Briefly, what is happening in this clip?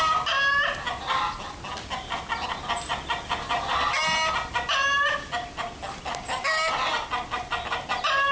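A chicken squawking.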